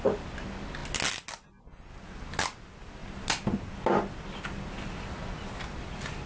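Folded paper pieces and a clear plastic tape dispenser handled on a tabletop: a short rustle, then a few sharp taps and clicks against the table.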